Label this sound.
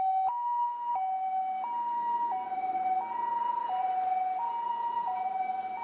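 ambulance siren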